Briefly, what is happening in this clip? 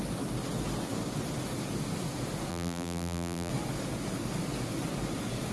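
Waterfall water plunging and churning into a rock pool, a steady low rush that does not let up.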